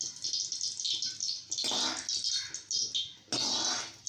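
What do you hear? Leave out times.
Small pieces sizzling as they fry in hot oil in a steel kadai, with a metal ladle stirring and scraping the pan in short, repeated swells.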